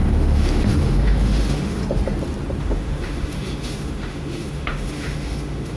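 Hands pressing and patting a soft, moist dough of grated bottle gourd and potato into patties: faint soft squishing with scattered light ticks. A low hum fades out about one and a half seconds in.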